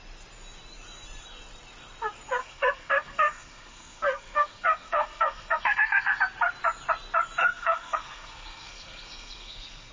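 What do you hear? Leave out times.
Turkey yelping, loud and close: a short run of about five yelps.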